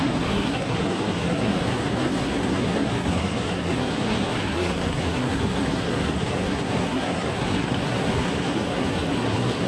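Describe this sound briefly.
Small turbojet engine running on a test stand.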